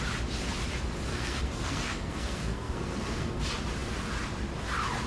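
Soft, repeated swishes of feet sliding across a wooden stage floor, about two a second, with the rustle of a stiff costume. A soft thump comes near the end.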